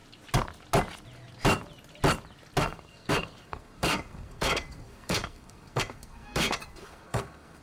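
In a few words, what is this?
frying, chopping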